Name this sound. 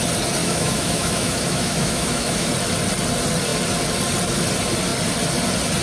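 frying pan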